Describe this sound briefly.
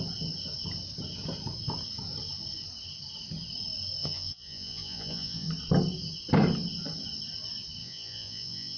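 Steady high chirring of insects in the background, with metal parts of an air compressor pump clanking on the workbench during reassembly.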